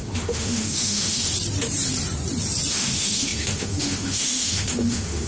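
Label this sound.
floor mat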